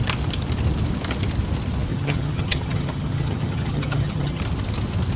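Wood fire crackling in a fireplace: irregular sharp pops and snaps over a low, steady rumble of the flames, with one louder pop about two and a half seconds in.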